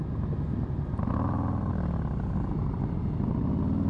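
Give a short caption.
Harley-Davidson Low Rider S motorcycle with a 131 cubic-inch Milwaukee-Eight V-twin and S&S Super Street race-only 2-into-1 exhaust, running hard on a winding road. Its pitch climbs and drops again and again as the rider accelerates and rolls off the throttle.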